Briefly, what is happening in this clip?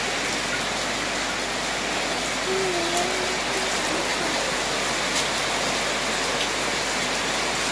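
Heavy rain falling steadily: an even hiss, broken by a few sharp ticks.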